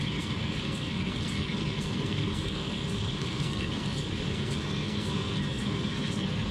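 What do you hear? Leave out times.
Steady roar of a commercial gas wok burner running at full flame, with the kitchen's ventilation running alongside.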